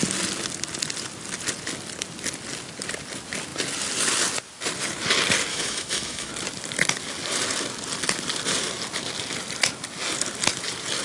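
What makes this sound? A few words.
secateurs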